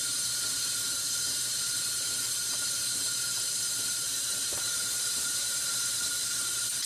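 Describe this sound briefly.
Steady mechanical hum with several steady tones over a hiss.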